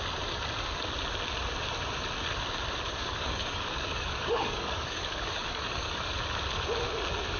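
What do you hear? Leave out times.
Steady rushing of water from a pond's fountain aerator spray, a constant even noise.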